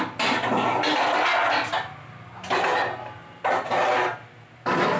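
Metal kitchen utensils scraping and clattering in about five separate bursts, the second one lasting about a second and a half.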